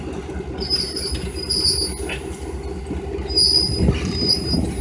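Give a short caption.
Southern Railway No. 6133, an EMD F-unit diesel locomotive, running steadily as it slowly hauls a passenger car along the track. Its wheels make a few knocks and short high-pitched squeaks on the rails.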